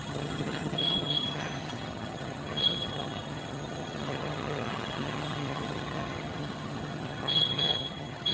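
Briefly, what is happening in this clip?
Cabin noise inside a moving bus: a steady engine and road-noise drone.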